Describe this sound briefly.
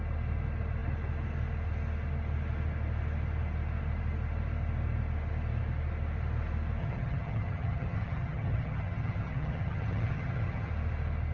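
Mobile crane's diesel engine running at a steady low drone while it holds and slowly lowers a suspended load.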